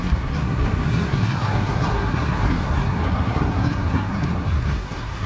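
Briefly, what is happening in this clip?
LEGO 9V train running along plastic track, its motor and wheels making a steady low rumble, heard from a camera riding on the train.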